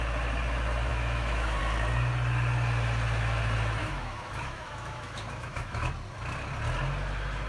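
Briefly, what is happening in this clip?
Kubota compact tractor's diesel engine running steadily while its front loader pushes sawdust.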